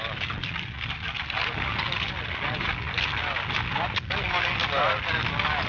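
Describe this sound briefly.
Old film soundtrack of a battlefield at night.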